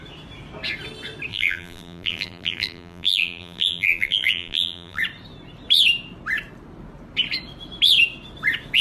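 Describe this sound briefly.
Red-whiskered bulbuls singing in a competitive bout: quick, bright whistled phrases one after another.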